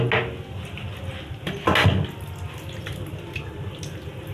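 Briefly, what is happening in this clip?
Tap water running into a kitchen sink as pork is handled in it, with a few sharp knocks and clatters.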